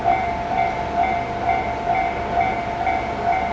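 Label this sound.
crossing bell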